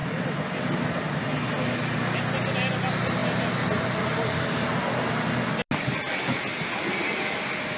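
Steady outdoor hum of distant traffic and site machinery with a low drone underneath. The sound drops out for an instant about five and a half seconds in, where the recording cuts, then carries on.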